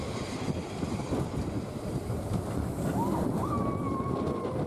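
Big Thunder Mountain Railroad mine-train roller coaster running, heard from a seat on board: rumbling track noise and wind rushing over the microphone, with a drawn-out high tone about three seconds in.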